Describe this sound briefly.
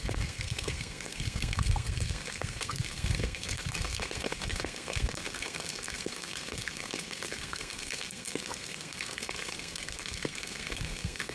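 Steady rainfall: a continuous hiss with many separate raindrops landing close by as sharp, irregular ticks.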